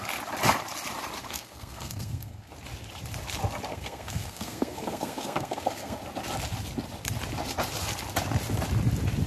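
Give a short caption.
Irregular knocks, clatter and rustling from a bamboo pole being carried and handled among coconut palm fronds, with a person's voice at times.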